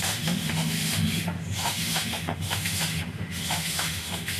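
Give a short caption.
Jeep 2.5L four-cylinder engine's crankshaft being turned over by hand, with the pistons and connecting rods moving in the bare block: an uneven scraping noise with many small clicks scattered through it and a low hum underneath.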